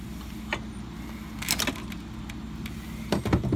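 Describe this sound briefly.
Steady engine drone, with metal clanks and scraping as a pry bar is worked into the door of a forcible-entry door prop.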